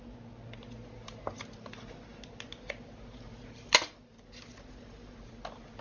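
Small clicks and taps from handling a GoPro Hero 9 Black camera and its packaging, with one sharp snap about four seconds in.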